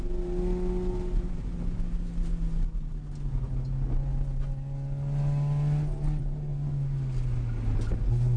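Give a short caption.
Car engine heard from inside the cabin, pulling hard through an autocross course, its pitch stepping and sliding up and down with throttle and gear changes.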